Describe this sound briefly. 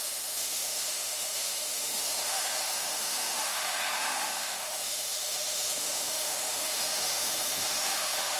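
Air compressor motor running with a steady hum.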